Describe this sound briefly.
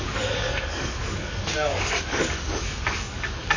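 Irregular clicks and knocks over a low steady hum, with faint voices in the background.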